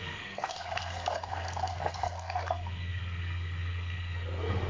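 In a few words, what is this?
boiling tea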